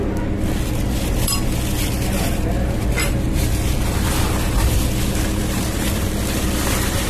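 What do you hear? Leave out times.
Light handling noises over a steady hiss and low hum: plastic-gloved hands working a filled egg roll on a plate.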